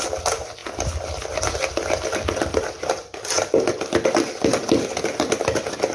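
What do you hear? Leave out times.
Wooden spoon beating thick chocolate cake batter in a stainless steel bowl: quick, rhythmic scraping and knocking of the spoon against the metal.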